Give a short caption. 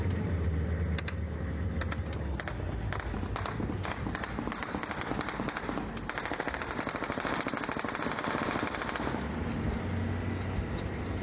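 Ride in a military vehicle: the engine rumbles and the cab rattles with scattered sharp knocks.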